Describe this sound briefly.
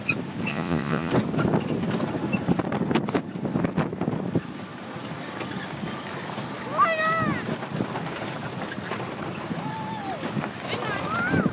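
A cow-painted barrel train rolling over a dirt track: a steady low rumble with knocks and rattles from the wheels and cars.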